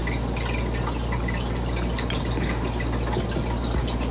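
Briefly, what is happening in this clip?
A lemon squeezed by hand over a plate of fried tilapia: faint drips and small ticks over a low steady hum.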